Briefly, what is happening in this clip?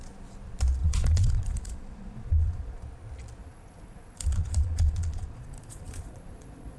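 Typing on a computer keyboard: clicking keystrokes in several short runs, with pauses between them.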